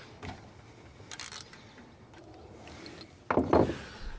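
A 14 mm wrench working the rear differential drain plug of a Kawasaki Teryx4: a few faint metal clicks, then one loud clunk about three and a half seconds in.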